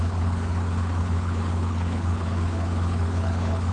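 Steady low drone of an aircraft in flight, heard from on board, with no change in pitch.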